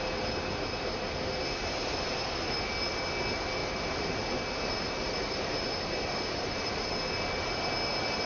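Jet aircraft running on an airport apron: a steady rushing noise with a few steady high-pitched whining tones, unchanging throughout.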